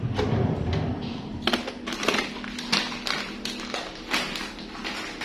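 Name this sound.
plastic packet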